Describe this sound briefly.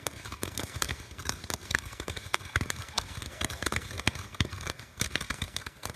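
Ground fireworks burning.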